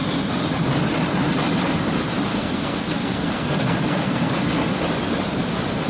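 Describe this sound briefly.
A long freight train's loaded open wagons rolling steadily past, with the continuous rumble of steel wheels on rail and clatter over the joints.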